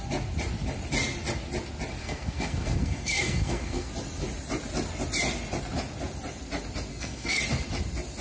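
Steam locomotive 310.0134, a small ČSD class 310.0 tank engine, running, with a sharp hiss of steam about every two seconds over a low rumble.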